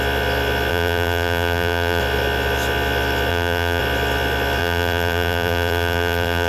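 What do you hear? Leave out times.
Mini benchtop centrifuge running at a steady speed: a constant motor hum with several steady whining tones. It is spinning small tubes of cow blood to separate it into its components.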